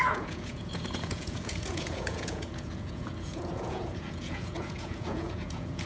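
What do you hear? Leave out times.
Dogs panting, with scattered small clicks and a few short whines.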